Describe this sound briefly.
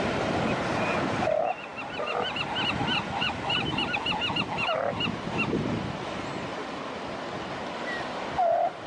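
Surf washing steadily.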